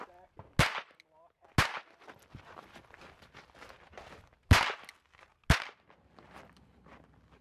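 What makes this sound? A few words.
revolver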